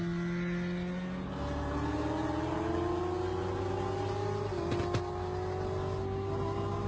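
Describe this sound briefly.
Car engines pulling hard at highway speed.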